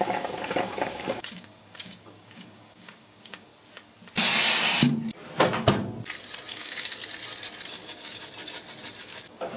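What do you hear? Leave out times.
A run of kitchen cooking sounds.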